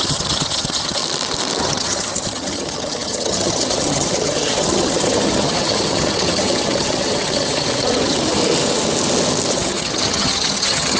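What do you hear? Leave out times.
A small electric motor spinning plastic pulley discs that drive a long rubber belt.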